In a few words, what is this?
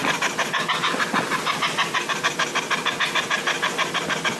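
cat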